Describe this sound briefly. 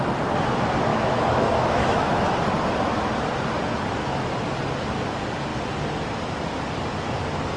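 Steady outdoor background noise.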